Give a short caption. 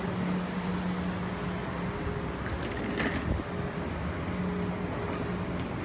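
Steady mechanical hum of the airport people-mover train standing at the platform.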